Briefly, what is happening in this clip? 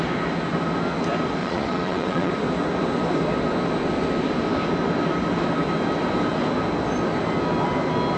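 Boeing 787-9 jet engines at takeoff power during the takeoff roll.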